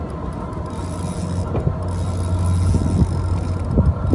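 Shimano Sienna 2500FD spinning reel clicking while a fish is played on a bent rod, the clicks coming more often in the last second and a half, over a steady low hum.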